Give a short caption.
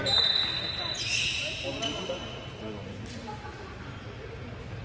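Volleyball bouncing and being struck on a sports-hall floor amid players' shouts and calls, all echoing in the large gym.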